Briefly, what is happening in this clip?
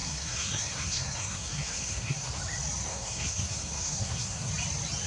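Outdoor ambience: a steady, high-pitched insect drone over a low rumble, with faint short bird chirps scattered through.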